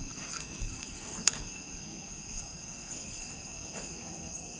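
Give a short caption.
A steady chorus of night insects, crickets or similar, trilling at several fixed high pitches, with a few faint clicks and knocks scattered through it.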